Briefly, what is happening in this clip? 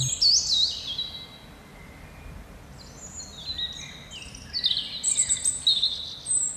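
Birds chirping and singing in many short, quick calls.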